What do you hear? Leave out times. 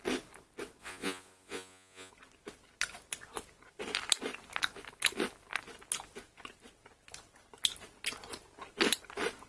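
A person chewing a mouthful of Kellogg's Honey Bsss Pops, honey-coated puffed corn balls in milk, heard as a fast, irregular crackle of crunches.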